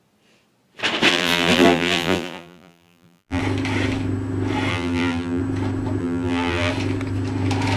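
A loud crackling rustle of a paper bag lasting about a second and a half, then a steady low hum with a light hiss that grows slowly louder toward the end.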